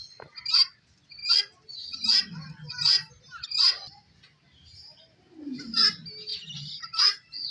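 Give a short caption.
Helmeted guinea fowl calling.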